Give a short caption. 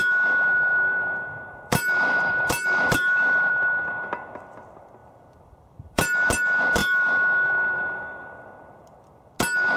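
Bullets striking a steel silhouette target plate.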